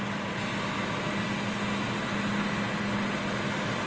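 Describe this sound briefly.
Combine harvester and a Claas Xerion four-wheel-drive tractor pulling a grain cart, their engines and machinery running together in steady loud noise.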